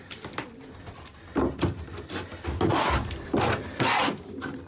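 Plastic scraper scraping droppings and grit off the wooden floor of a pigeon loft in several short strokes, with pigeons cooing.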